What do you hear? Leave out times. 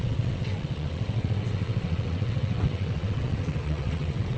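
Yamaha Aerox scooter's single-cylinder engine idling steadily with a low, even rumble.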